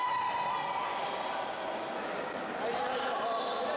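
Futsal match sounds on a hard indoor court: players shouting and calling to each other, with the ball being kicked and bouncing. A long held call rings out at the start.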